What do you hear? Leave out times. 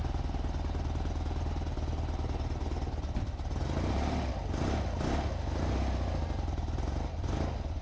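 1985 BMW R80G/S Paris-Dakar's air-cooled boxer twin engine running under way, heard from the saddle.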